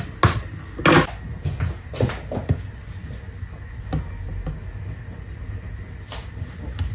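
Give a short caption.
A knife chopping on a cutting board: irregular single knocks and short scrapes.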